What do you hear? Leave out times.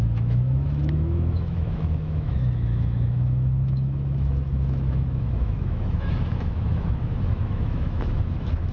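Van engine and road noise heard from inside the cabin.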